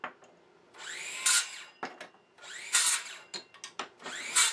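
Porter-Cable 20V cordless circular saw run briefly in the air: three short trigger pulls, the motor and blade whirring up in pitch each time and stopping, with small clicks of handling between.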